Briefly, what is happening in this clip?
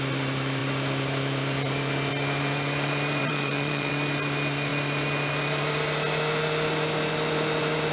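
Honda CBR600 F2 inline-four engine running at road speed with wind rush.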